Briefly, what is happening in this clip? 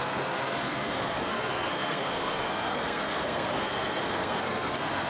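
Steady chorus of chirping insects, their pulsing high notes over an even hiss.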